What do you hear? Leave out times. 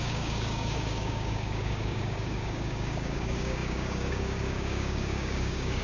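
Floodwater rushing and splashing around a vehicle moving through a flooded street, over a steady low rumble.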